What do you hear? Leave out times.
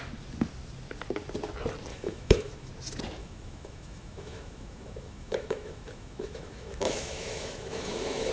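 A flat shoelace being laced into a leather Nike Dunk High sneaker, close-miked: a few sharp clicks and light taps from handling the lace and shoe.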